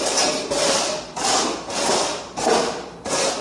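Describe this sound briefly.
Upturned red plastic cups being slid and shuffled across a wooden floor.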